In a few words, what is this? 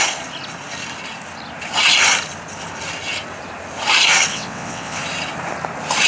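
scythe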